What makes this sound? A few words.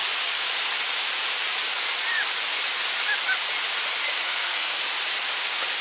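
monkey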